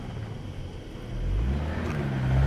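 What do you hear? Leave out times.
2024 Toyota Land Cruiser's 2.4-litre turbocharged four-cylinder engine working off-road.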